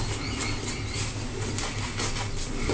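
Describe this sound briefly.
Mühle Rocca double-edge safety razor scraping through lathered beard stubble in a quick series of short strokes, faint.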